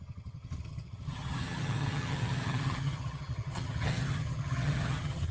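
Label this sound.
motorcycle engine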